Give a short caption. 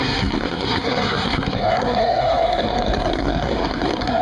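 Fireworks display going off: continuous dense crackling and bangs.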